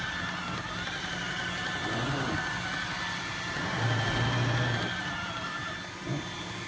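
iRobot Roomba 871 robot vacuum running, a steady whir with a thin high whine over it. Its low hum swells for about a second halfway through.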